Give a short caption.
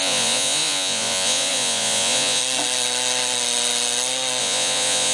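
Two-stroke Stihl chainsaw cutting through beech logs, its engine running hard under load.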